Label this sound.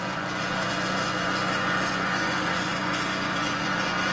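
hum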